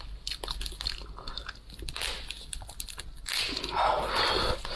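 Cooked lobster shell being cracked and pulled apart by hand: small crackles throughout, with two sharp cracks about two and three and a half seconds in, then a longer stretch of crunching and crackling.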